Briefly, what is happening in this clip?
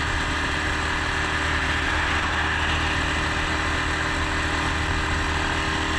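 Honda Super Cub C125's single-cylinder four-stroke engine running steadily while riding.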